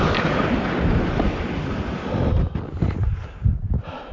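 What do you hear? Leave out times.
Skis sliding and scraping down a steep slope of choppy, wind-textured snow, with scattered sharp edge clicks and wind buffeting the microphone.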